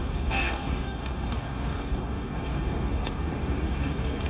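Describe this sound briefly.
Road traffic running under a low rumble, with vehicle horns honking in short, quick beeps.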